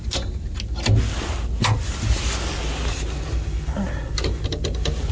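Three sharp knocks, then a cluster of lighter clicks about four seconds in, from someone handling fittings and moving about in a small boat. A low steady rumble runs underneath.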